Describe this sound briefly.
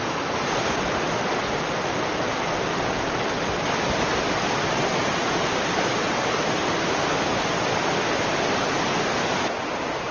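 Fast, shallow mountain river rushing over rocks.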